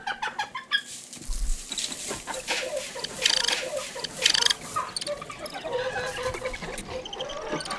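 Domestic hens clucking: a steady stream of short, overlapping calls, with a few louder, higher calls midway.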